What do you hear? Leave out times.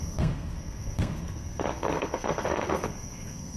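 Aerial fireworks shells bursting overhead.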